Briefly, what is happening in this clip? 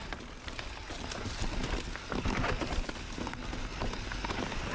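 Riding sound from a mountain bike on a trail: a steady wind rush and low rumble on the microphone, with clattering and knocks from the bike over rough ground.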